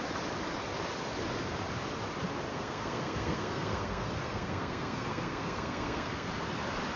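Small surf washing and foaming over shoreline rocks: a steady rushing wash of water.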